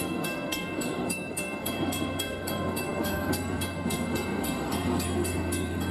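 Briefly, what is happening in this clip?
Railroad grade-crossing bells ringing steadily with evenly repeated strikes.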